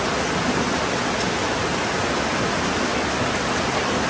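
Steady rain falling on grass and ground, an even hiss.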